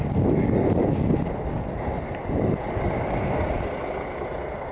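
Wind buffeting a helmet-camera microphone on a moving bicycle, a rough low rumble with nearby traffic under it; the buffeting is loudest over the first three seconds, then eases.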